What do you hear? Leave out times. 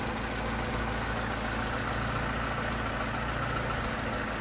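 Naturally aspirated 1.5-litre inline-four, 8-valve single-overhead-cam engine of a 2008 Chevrolet Lanos idling steadily with the hood open.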